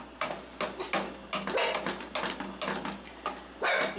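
Wooden spoon stirring ground beef in an aluminium pot, knocking and scraping against the pot's sides about three times a second. Near the end a dog barks or yelps.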